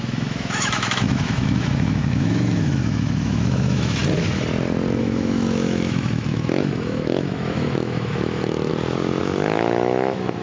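Queued road traffic pulling away as the crossing barriers lift: a motorcycle engine accelerating, rising in pitch about nine and a half seconds in and again near the end, over the engines and tyres of cars moving off.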